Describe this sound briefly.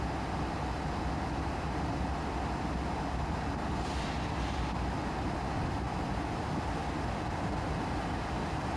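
Steady low rumble and hiss of a slow-moving freight train of covered hopper cars rolling past, heard from inside a parked car.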